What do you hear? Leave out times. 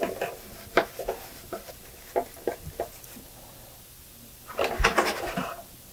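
Hands handling a plastic RC car body and pressing a paper towel over a freshly applied decal: scattered light clicks and taps.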